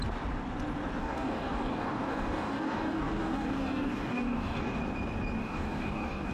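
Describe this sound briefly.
Riding a modded fat-tire e-bike: steady wind and rolling road noise.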